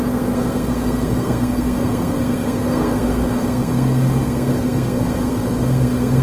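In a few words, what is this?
breathing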